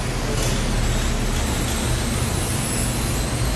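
A pause with no speech, holding only a steady low hum with faint hiss: the background noise of the hall picked up through the microphone.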